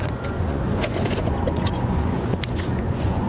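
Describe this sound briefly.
A steady low rumble throughout, with frequent clicks and scrapes as the switch machine's electric motor is handled and shifted in its metal housing.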